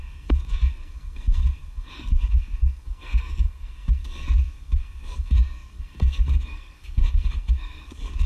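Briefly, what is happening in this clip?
Snowshoe footsteps on snow at a steady walking pace, each step a dull thump with a crunch.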